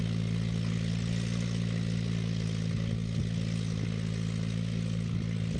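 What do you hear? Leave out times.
1952 Ferguson TE-A20 tractor's four-cylinder petrol engine running steadily under load while pulling a mounted plough through the soil.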